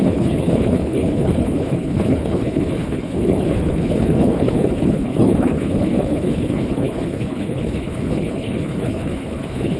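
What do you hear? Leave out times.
Steady low wind rumble buffeting a chest-mounted GoPro's microphone from the rider's own speed on a moving bicycle.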